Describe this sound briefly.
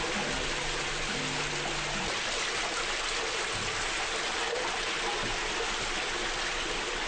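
Steady rushing and trickling of running water, a continuous even wash of sound.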